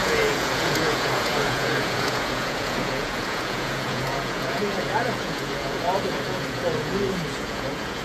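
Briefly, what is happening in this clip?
Three-rail O-gauge model trains rolling around the layout track, with a constant murmur of people talking in the room.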